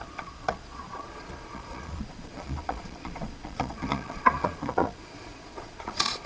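Light clicks and scrapes of a screwdriver working screws out of the side of a Kenwood TS-50 transceiver's metal case, with a sharper click about five and a half seconds in.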